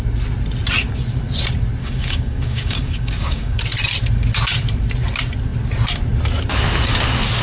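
Scissors snipping sewing threads: a string of sharp, irregular clicks over a low steady hum.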